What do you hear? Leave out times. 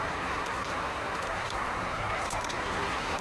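Knife carving a wooden spoon by hand, scattered small sharp clicks of the blade cutting wood over a steady rushing background noise.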